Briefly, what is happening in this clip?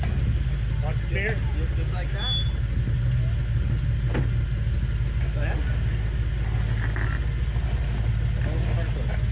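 An off-road Jeep's engine idling with a steady low rumble while the Jeep sits on a rock ledge.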